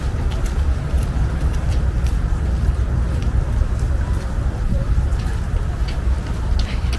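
Outdoor city park background: a steady low rumble, with light scattered ticks and rustles over it.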